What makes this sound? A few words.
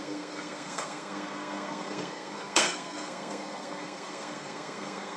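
dishes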